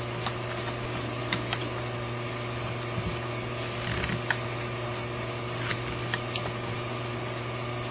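Scattered light clicks and taps of small metal carburetor parts and a screwdriver being handled as the air-horn screws of a Holley 4000 carburetor are started, over a steady background hum.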